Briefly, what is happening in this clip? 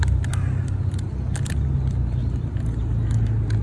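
Low, steady rumble of a nearby vehicle engine, swelling slightly now and then, with scattered faint clicks over it.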